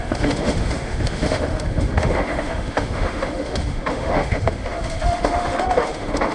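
Mountain bike descending a dirt trail at speed: wind rushing over the camera microphone, tyres rolling over dirt and roots, and the bike clattering with many sharp rattles and knocks over bumps.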